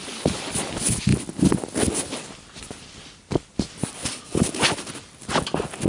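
Irregular soft knocks and taps with cloth rustling, picked up by a cameraphone microphone wrapped inside a T-shirt as it is handled.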